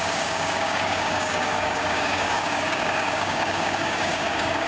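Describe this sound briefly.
Komatsu D61PX crawler bulldozer's diesel engine running under load, with dump truck engines on the site.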